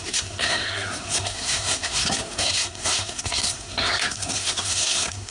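Tissue paper rustling and rubbing as it wipes along a metal stroller fork, with scattered light clicks and taps from handling the part.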